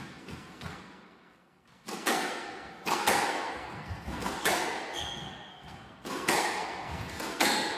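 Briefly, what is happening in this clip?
A squash rally.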